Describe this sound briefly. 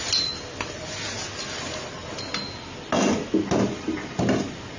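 Kitchen handling sounds of a metal tin of chicken powder and a spoon: a few light clinks with a short metallic ring.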